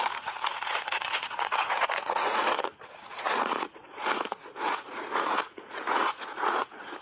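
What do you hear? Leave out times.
Close-up chewing of a mouthful of shaved ice coated in matcha milk powder.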